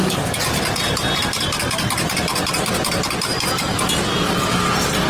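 Rapid, irregular clicks and taps of utensils and eggs against small steel pots as eggs are cracked, over a steady background hum of street traffic.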